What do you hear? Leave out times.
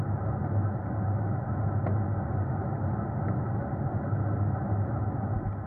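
Vehicle moving along a road, a steady low running drone of engine and road noise.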